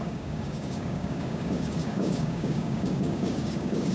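Felt-tip dry-erase marker writing on a whiteboard: soft, faint scratching strokes as a short equation is written out.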